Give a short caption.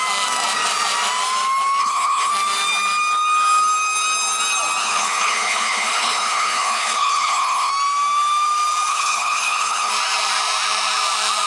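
Several fire-apparatus sirens sounding at once, slow rising-and-falling wails overlapping with fast yelping sweeps, loud throughout as the fire vehicles pull out one after another.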